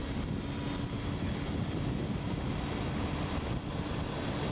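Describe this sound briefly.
Sport motorcycle riding at highway speed in the rain: a steady engine note under rushing wind on the microphone and the hiss of tyres and spray on the wet road.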